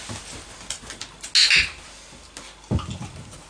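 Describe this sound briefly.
A dog's paws knocking against a wooden chair and tapping on a wooden floor as it jumps down and repositions.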